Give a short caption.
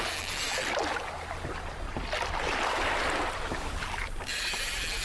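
Wind on the microphone and sea water washing against a fishing kayak's hull.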